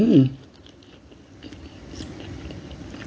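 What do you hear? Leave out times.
A person chewing a mouthful of soft sautéed vegetables close to the microphone, with small wet clicks of the mouth.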